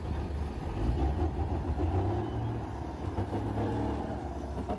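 Heavy diesel engine of a loaded Mack dump truck running under load as it pulls away, with a steady low rumble.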